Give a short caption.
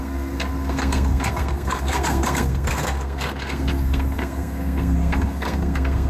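Hydraulic excavator's diesel engine running steadily as the bucket digs a trench in wet, muddy soil.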